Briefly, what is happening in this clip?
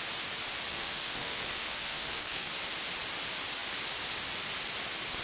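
Steady, even hiss of static, louder toward the high end, from a faulty camera's audio track that picked up no real sound.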